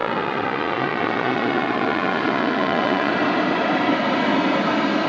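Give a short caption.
Airplane flying overhead: a steady rushing engine drone that grows slowly louder.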